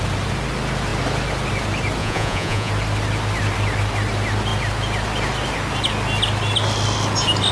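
A bird calling: a run of short falling notes repeated a few times a second, then a few sharper, louder chirps near the end, over a steady low hum.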